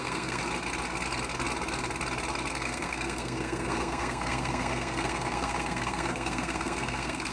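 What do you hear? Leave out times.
Big-cammed Chevrolet Camaro engine idling steadily through a new Corsa exhaust, moments after a cold start.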